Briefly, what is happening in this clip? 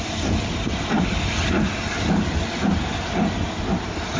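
Steam locomotive 70000 Britannia, a BR Standard Class 7 Pacific, working its train away.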